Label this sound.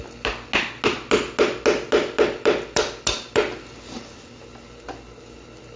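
metal tool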